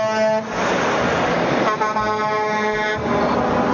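Air horn of a Mack semi-truck sounding twice: one blast ends about half a second in, and a second blast of about a second starts about two seconds in. Between and after the blasts there is a steady rush of truck and road noise.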